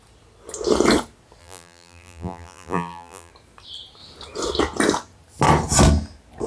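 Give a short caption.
Mouth sounds of eating water-soaked rice by hand: chewing, with several loud slurps of the rice water drunk straight from a steel plate.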